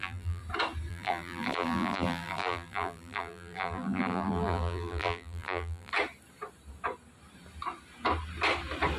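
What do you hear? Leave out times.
Irregular metallic clicks and clinks from the parts of a cylinder boring machine being handled, as the boring bar and its clamp collar are turned and set against a motorcycle cylinder block. A low hum comes in at times.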